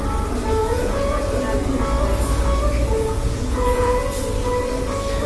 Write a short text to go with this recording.
öz urfa ocakbasi, altenessener str. 381, 45326 essen